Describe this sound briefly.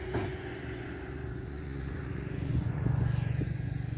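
Traffic on a two-lane highway: a road vehicle passing close by.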